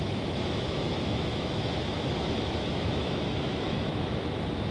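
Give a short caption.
Steady rushing background noise of an underground metro station with escalators running.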